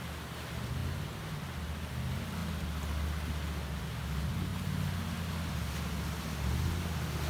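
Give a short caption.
Off-road buggy engine running and revving as the buggy pushes through fast river water.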